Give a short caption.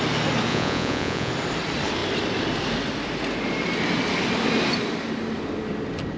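Steady noise of car traffic passing close by on a road, engines humming and tyres running, with no single event standing out.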